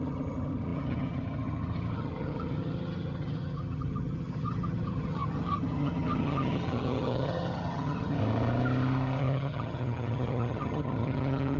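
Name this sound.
car engine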